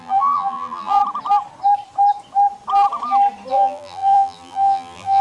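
Zebra dove (perkutut) singing: a rolling, trilled coo, then a string of short, evenly spaced coos at about two to three a second. The trilled phrase comes again about halfway through and once more at the end.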